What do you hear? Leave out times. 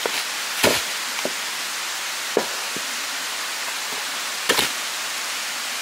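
Sawn log rounds being set down on a pile: a few sharp wooden knocks.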